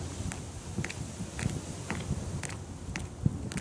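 Hard-soled dress boots striding on paving, sharp heel strikes about twice a second, over a low outdoor rumble.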